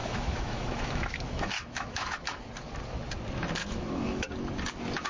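Retractable rear tie-down strap on a boat trailer being pulled tight against the boat's stern eye, giving a run of irregular sharp clicks and scrapes from about two seconds in, over a steady low rumble.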